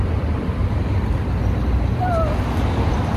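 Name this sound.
traffic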